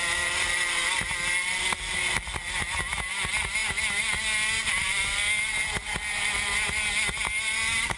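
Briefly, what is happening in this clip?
TM K9c 125cc two-stroke shifter kart engine at full racing pace, its pitch repeatedly climbing and falling as the kart accelerates and slows through the corners, heard from onboard with heavy wind buffeting on the microphone.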